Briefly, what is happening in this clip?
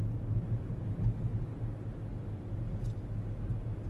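Steady low rumble of a moving vehicle, with a few faint ticks.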